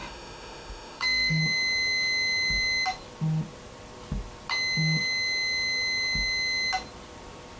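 Multimeter continuity beeper: one brief steady high beep, then two longer beeps of about two seconds each, each starting and stopping sharply. It sounds each time the modified Sonoff Basic's relay output closes as it is switched from the phone, showing continuity across the output: the switch works.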